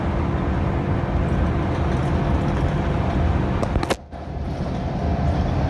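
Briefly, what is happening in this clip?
Cummins 6BT six-cylinder diesel of a Dennis Dart bus running at full throttle on kickdown, held in fourth gear of its Allison automatic, as a steady drone heard from inside the passenger saloon.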